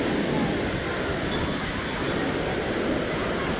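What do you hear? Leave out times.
Steady wash of ocean surf breaking on a sand beach, with wind buffeting the microphone and faint voices of people on the beach.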